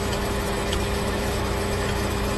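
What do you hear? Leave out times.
Steady electrical hum over a low hiss, with a few faint clicks.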